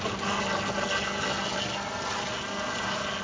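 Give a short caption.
Electric log-rounding machine shaving the bark off a pole as it is fed past the spinning cutter head: a steady motor hum under loud scraping and shaving.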